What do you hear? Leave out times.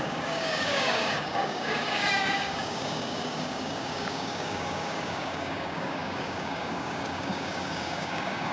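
Steady outdoor din across a busy showground, a continuous drone with no single clear source.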